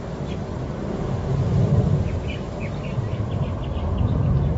Traffic Sound, Birds singing, Aircraft flying through
Zoom H2n MS +XY